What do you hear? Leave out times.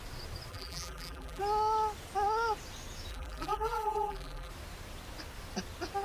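Baby macaque crying.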